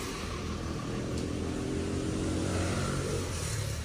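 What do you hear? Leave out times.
A motor vehicle's engine running steadily with a low rumble.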